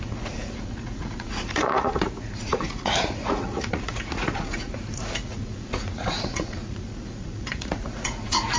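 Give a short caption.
Hands working the fans and clips off a Cooler Master V6GT tower CPU cooler's metal heatsink: irregular small clicks, scrapes and light metallic clinks.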